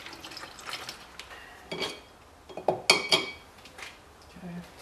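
Light metallic clinks and knocks of hard parts being handled. There are a few scattered strokes, with the loudest cluster of three or four sharp, briefly ringing clinks about three seconds in.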